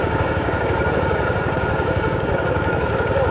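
Kubota tractor's diesel engine running steadily, with a steady whine over the throb.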